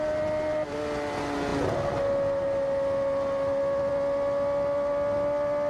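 Kawasaki Ninja ZX-10R's inline-four engine running steadily at highway speed, with road and wind noise. The level dips briefly about half a second in and again near the end, and the engine note shifts slightly before holding steady.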